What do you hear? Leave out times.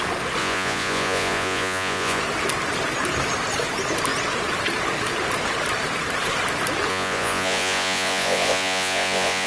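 A shallow river flowing, a steady rush of water, with a few light knocks and clicks over it.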